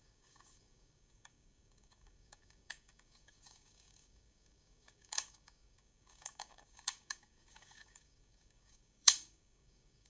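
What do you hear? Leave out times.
Plastic case, switches and covers of an AIWA RS-44 pocket radio being handled: about ten sharp clicks and taps at irregular intervals over a faint low hum.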